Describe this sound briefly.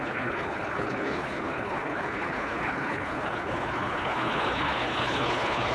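Jet engines of an Airbus A380 (Rolls-Royce Trent 900) running, a steady rushing roar with a low hum.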